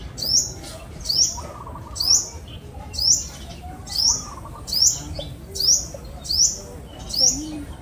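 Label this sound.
bird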